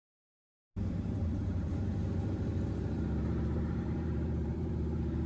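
Car engine and exhaust heard from inside the moving car as a loud, low drone that starts abruptly about a second in. Its pitch wavers at first and then holds steady at cruising speed.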